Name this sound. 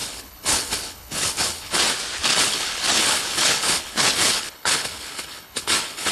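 brush cutting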